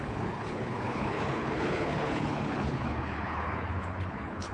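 Street traffic noise: a passing vehicle's engine and tyre noise swells to its loudest about two seconds in and then eases off.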